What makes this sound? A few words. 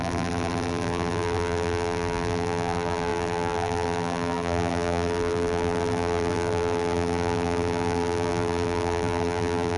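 air blower engine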